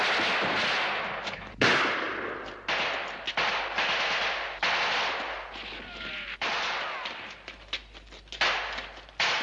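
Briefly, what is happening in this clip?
Battle gunfire: machine-gun bursts and gunshots.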